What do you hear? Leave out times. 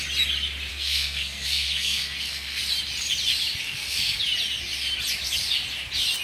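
Many small birds chirping in the trees, a dense, continuous chorus of short high calls.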